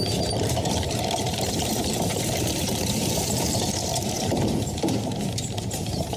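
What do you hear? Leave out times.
Small toy tricycle with a doll riding it, a busy mechanical whirring and rattling.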